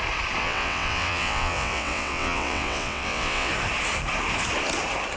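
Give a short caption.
Mountain bike descending at speed over mud, dirt and patchy snow. Wind buffets the microphone and the tyres roll and rattle over the rough ground, with scattered knocks from bumps.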